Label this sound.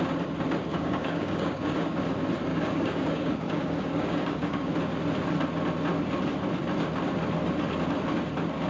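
foam shredder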